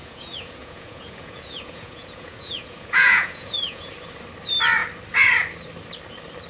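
A crow caws three times, once about three seconds in and twice close together about four and a half seconds in, while a smaller bird repeats a short downward-slurring whistle about once a second. Near the end a steady hiss takes over.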